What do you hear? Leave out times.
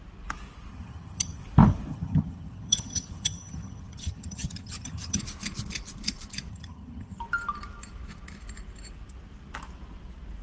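Bursts of quick metallic clicks and clinks as stainless-steel bolts are worked loose with a wrench and set down on a tabletop while a three-way sanitary ball valve is unbolted.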